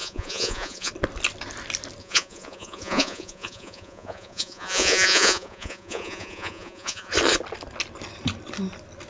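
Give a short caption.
Close-miked eating by hand: wet chewing, lip smacks and squelchy clicks as fingers mix and lift soft curry and dhido to the mouth.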